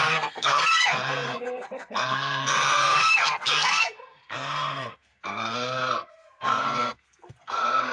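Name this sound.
goose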